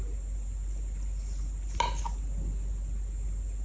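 A single sharp tap about halfway through, a brief knock of a hard object with a short ring, over faint room tone.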